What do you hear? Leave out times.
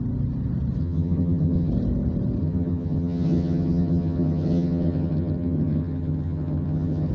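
Inside a moving car.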